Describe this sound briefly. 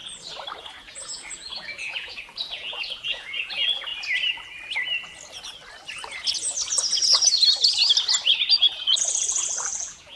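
Songbirds singing and chirping, several birds at once.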